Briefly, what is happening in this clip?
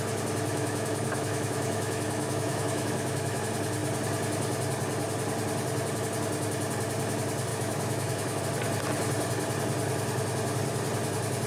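Steady hum of an electric motor running at constant speed, even and unchanging throughout.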